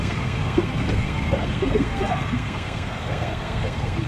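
Motorcycle riding slowly along an unpaved gravel road: a steady low rumble of engine, tyres and wind, with faint distant voices over it.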